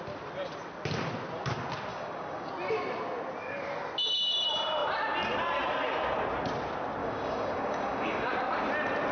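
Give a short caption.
Players shouting across an indoor five-a-side football pitch.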